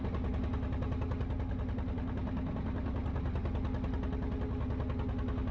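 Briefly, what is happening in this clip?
Small wooden fishing boat's engine running steadily while the boat is under way, a constant drone with a fast, even beat.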